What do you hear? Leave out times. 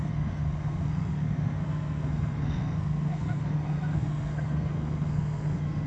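Open-air cricket ground ambience: a steady low hum over a rough rumbling noise.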